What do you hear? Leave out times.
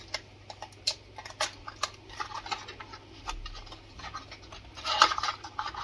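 Small paperboard charger box being opened by hand: the tear-tab seal ripping and the cardboard rustling and scratching in short irregular bursts.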